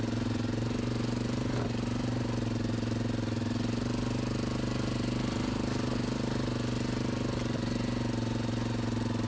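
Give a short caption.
ATV engine running at a steady, unchanging speed.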